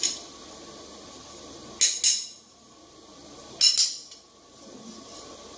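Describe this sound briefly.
Steel wood-carving chisel blades clinking against one another as they are handled and sorted.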